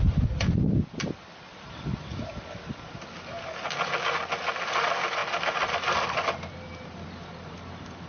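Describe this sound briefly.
Scattered sharp crackles and pops from a wood fire in a clay chimenea, where a tinfoil pouch of popcorn is cooking on a rod over the flames.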